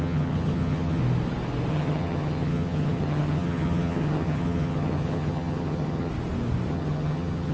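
A low, steady droning hum, its pitch fixed and its strength swelling and fading gently.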